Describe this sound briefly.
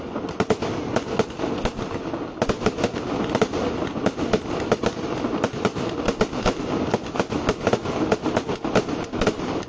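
A fireworks display: a continuous run of bangs and crackles from aerial shells and ground fountains.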